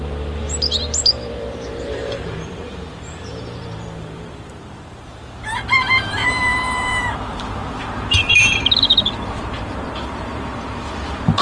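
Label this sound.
rooster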